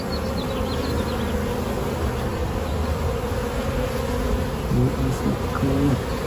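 Steady hum of a honey bee colony, many bees buzzing around an opened hive during a frame inspection.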